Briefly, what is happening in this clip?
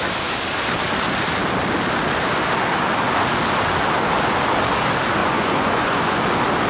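Freight train passing at close range, its wagon wheels clattering and clicking over the rail joints.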